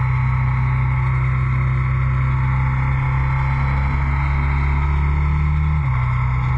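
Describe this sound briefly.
Motorcycle engine running steadily at road speed, heard from on board.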